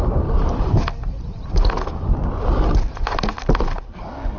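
BMX bike rolling across wooden ramps, with wind rumbling on the microphone, then a series of sharp knocks and clatters. The loudest come around the middle and about three seconds in, as the bike slams and bangs against the ramp surface while the rider bails.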